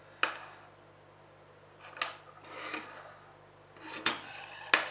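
Handling noise of small hardware on a table: a few sharp clicks and light knocks as a CD-ROM stepper motor with its metal lead-screw rail is set down and a circuit board is picked up, with rubbing in between. The loudest clicks come about half a second in and near the end, over a steady low hum.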